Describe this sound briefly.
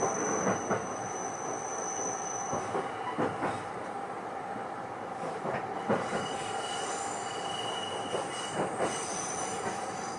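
Running noise inside the bilevel Green car (SaRo E232) of an E233-3000 series electric train at speed: a steady rumble of wheels on rail, with high-pitched wheel squeal coming and going. Occasional short clacks sound as the wheels cross rail joints.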